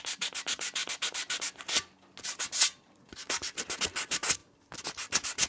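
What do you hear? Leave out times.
800-grit wet/dry sandpaper rubbed quickly back and forth by hand over an aluminum model train passenger car body, kept wet with soapy water, in runs of fast strokes broken by brief pauses.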